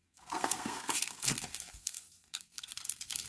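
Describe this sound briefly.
Foil booster-pack wrappers crinkling as they are handled, irregular throughout.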